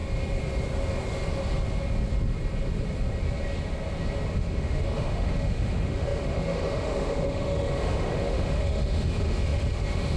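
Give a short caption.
Jet engines of an Airbus A321 airliner at taxi power as it rolls past.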